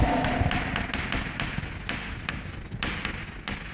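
Chalk writing on a chalkboard: an irregular series of sharp taps and clicks, several a second, as the chalk strikes and lifts off the board.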